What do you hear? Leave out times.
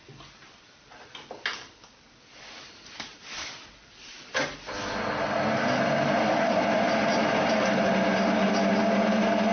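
Hand-handling clicks and rustles at the lathe.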